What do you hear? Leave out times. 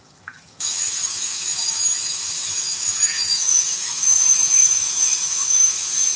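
Stovetop pressure cooker hissing steadily as steam escapes from its pressure valve, with a thin whistle over the hiss: the cooker is at full pressure and cooking.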